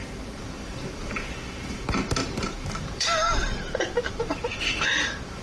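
A couple of quick knocks from a sliding glass door, then a domestic cat meowing once with a wavering pitch, followed by a short breathy sound.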